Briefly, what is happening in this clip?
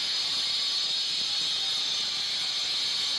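Handheld angle grinder running steadily with a high whine as its disc is worked along the base of a masonry wall.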